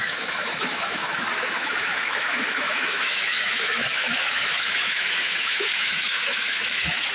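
Water trickling into a rock cave, seepage from an irrigated field above; the trickling grows louder about two and a half seconds in.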